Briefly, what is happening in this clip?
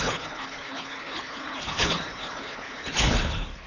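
Porsche 917's flat-twelve engine being cranked over on the starter, with short loud bursts as it tries to fire.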